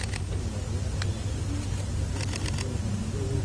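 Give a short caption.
Camera shutter firing in rapid continuous-shooting bursts.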